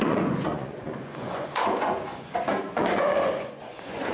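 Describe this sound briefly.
A 1970 El Camino's old steel quarter panel being wrenched free and lifted off the body: sheet metal scraping and clattering in several loud surges, with sharp knocks between them.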